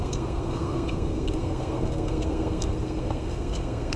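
Low steady rumble of wind and handling noise on the microphone, with scattered faint clicks and rustles as a caught bass is held and gripped by the lip to be unhooked. A faint steady hum runs underneath and fades about three seconds in.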